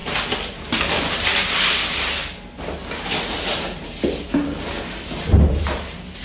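Handling noises from plastic food packaging: rustling for a second or two, then scattered knocks, with a heavy thump about five seconds in.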